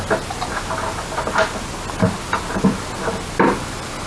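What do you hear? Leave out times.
Irregular sharp clicks and snaps of hard plastic as a hole is cut by hand into the side of a 5-gallon plastic bucket.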